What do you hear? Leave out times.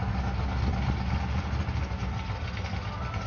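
Car engines idling at a drag strip start line: a steady low rumble with no revving.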